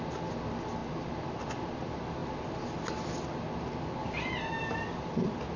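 Baseball cards being handled and laid down over a torn wax-paper pack, with faint paper clicks over a steady background hum. About four and a half seconds in there is a short high-pitched sound that bends in pitch, and near the end two brief low knocks, the loudest sounds here.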